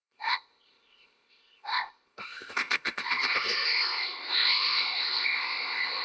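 A young child's high voice: two short cries about a second and a half apart, then a quick stuttering run of sounds and a long wavering wail held for several seconds.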